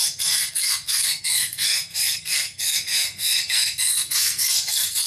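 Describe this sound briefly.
Steel folding-knife blade of Sandvik 12C27 steel drawn rapidly back and forth across a hand-held two-sided Tyrolit sharpening stone.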